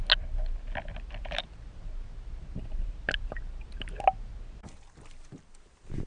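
Muffled sound picked up underwater: a low rumble at the start, then scattered clicks and light knocks, with a dull knock near the end.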